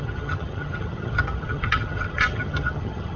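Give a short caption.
Screwdriver working the belt-guard screw out of a Juki industrial sewing machine.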